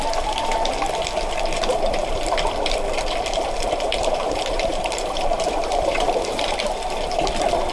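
Muffled underwater noise picked up by a camera under water: a steady dense rushing with fine crackling ticks throughout.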